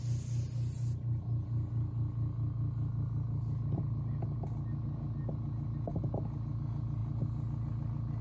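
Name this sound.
airbrush compressor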